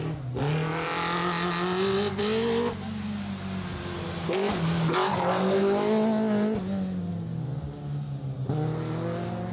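Race car engine on an autoslalom run, revving hard and dropping back several times as the throttle is opened and closed between the cones.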